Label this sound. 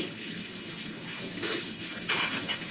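utensils and bowl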